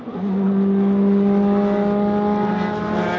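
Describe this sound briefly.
Historic race car engines at full throttle.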